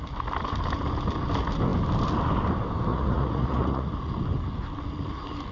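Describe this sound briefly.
Mountain bike riding a dirt trail: tyres rumbling and the bike rattling over rough ground, with wind buffeting the microphone.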